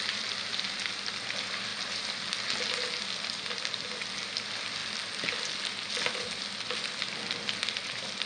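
Sliced onions with crushed ginger and garlic frying in hot oil in a metal karahi: a steady sizzle with crackles, while a wooden spatula stirs and scrapes through them.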